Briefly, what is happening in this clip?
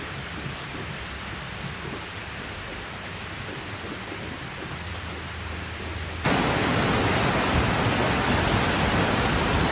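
Heavy rain and wind noise, a steady hiss that changes abruptly in level and tone several times.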